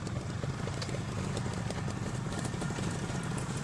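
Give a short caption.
Vintage trials motorcycle engine running at low, fairly steady revs as the bike rides away at walking pace.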